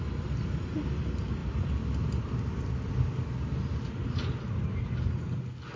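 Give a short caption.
Garbage truck's diesel engine running down the street, a steady low rumble.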